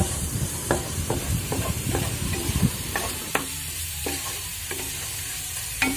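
A spatula stirring and scraping a thick onion-and-spice masala in a frying pan, with irregular light knocks against the pan over a steady sizzling hiss, as the masala fries down with a little added water.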